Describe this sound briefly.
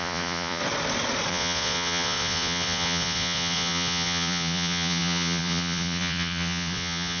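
Street traffic noise: motor vehicles passing.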